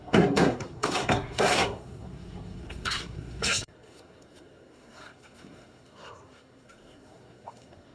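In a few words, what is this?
metal clanking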